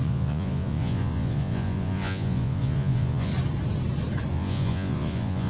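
Steady low background rumble, with scattered faint crackles and a short high chirp about two seconds in.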